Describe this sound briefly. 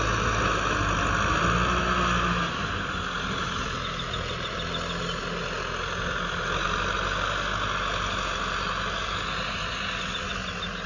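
Kubota M6040SU tractor's diesel engine running steadily under load while it drives a rear rotary tiller through the soil.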